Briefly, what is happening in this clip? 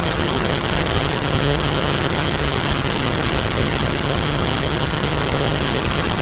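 Airflow rushing over the microphone of a camera riding on an electric 80-inch-wingspan RC Tiger Moth biplane in flight, with its electric motor and propeller running under the wind noise.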